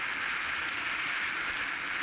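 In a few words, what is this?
bicycle tyres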